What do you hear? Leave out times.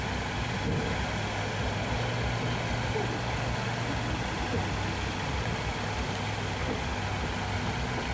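A vehicle engine idling steadily: an even low hum that holds the same pitch throughout.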